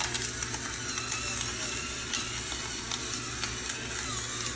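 Electric pepper grinder running, its small motor whirring while peppercorns crack with many irregular sharp clicks.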